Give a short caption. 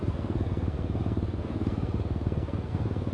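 Steady engine and road noise from a vehicle driving, even throughout with a faint steady whine above it.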